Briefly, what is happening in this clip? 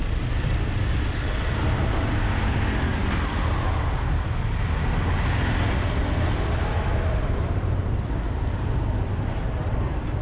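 Steady road traffic noise, with wind rumbling on the microphone.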